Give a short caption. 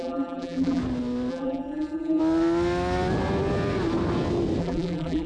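Sport bike engine at full track pace, heard from the rider's helmet.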